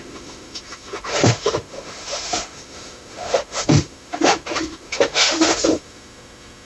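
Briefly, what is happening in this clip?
Craft supplies being rummaged and handled: faint rustling and small knocks.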